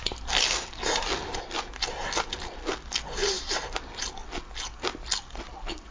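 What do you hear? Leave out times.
Close-miked eating of crumb-coated deep-fried snacks: crisp crunching and chewing throughout.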